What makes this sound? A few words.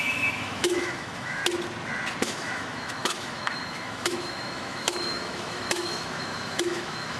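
stick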